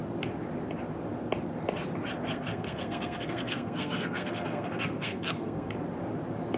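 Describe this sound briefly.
Apple Pencil tip fitted with an Elecom nib scratching across an iPad's paper-like screen protector: faint rasping pen strokes in bursts, with a few sharp taps between them.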